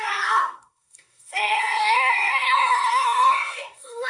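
A boy's voice finishing a short chanted phrase, then holding one long drawn-out note for over two seconds, its pitch rising slightly near the end.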